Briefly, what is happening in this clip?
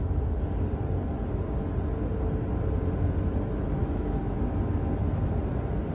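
Tangara electric train standing at an underground platform with a steady low rumble.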